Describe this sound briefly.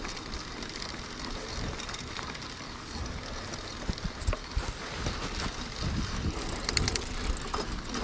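Mountain bike rolling along a dirt forest trail: tyres on packed dirt with a steady low rumble, and scattered clicks and knocks as the bike rattles over bumps.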